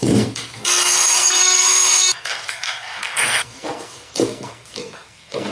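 A corded electric drill runs steadily with a fixed motor whine for about a second and a half, boring into a wooden board. A knock of wood comes just before it, and lighter wooden knocks and handling follow.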